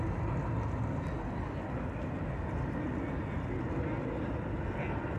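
New York City Subway train running on the IRT Jerome Avenue line: a steady, unbroken rumble of wheels on rails.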